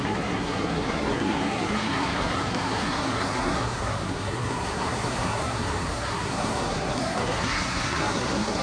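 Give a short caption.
Loud, steady rush of freefall wind buffeting the skydiving camera's microphone.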